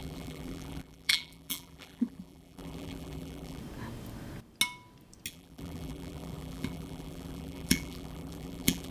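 A metal fork clinking and tapping against a ceramic plate, about seven short ringing clicks spread unevenly, a couple of them close together.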